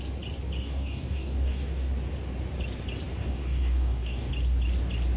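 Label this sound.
chirping animal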